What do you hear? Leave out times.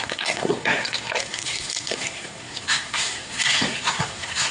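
A dog chewing and crunching on a chew, with irregular crunches and clicks and a few louder sharp cracks.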